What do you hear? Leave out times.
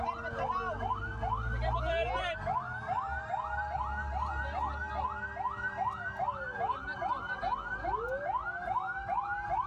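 Several fire truck sirens sounding together.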